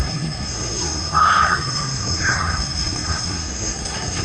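Large-billed crow cawing: one loud caw about one and a half seconds in, followed by two fainter caws.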